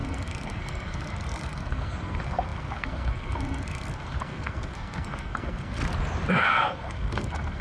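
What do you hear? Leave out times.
Steady rush of river water around a kayak with faint scattered ticks.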